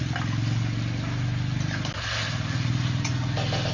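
A steady low motor hum, engine-like, dips briefly about one and a half seconds in. Over it, a metal spatula scrapes and clicks a few times against an aluminium kadai as chicken is stirred into the sauce.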